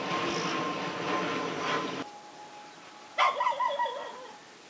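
An animal cries out once about three and a half seconds in, a wavering call that falls in pitch over about a second.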